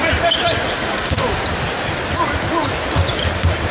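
Basketball being dribbled on a hardwood court, with short thuds and clicks over a steady murmur from the arena crowd.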